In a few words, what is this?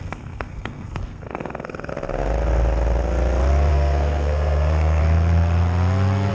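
paramotor engine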